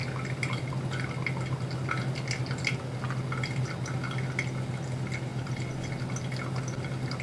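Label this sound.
coffee dripper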